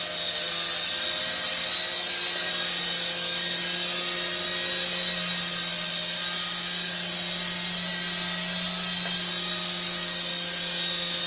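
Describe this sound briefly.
KY202 toy coaxial RC camera helicopter in flight.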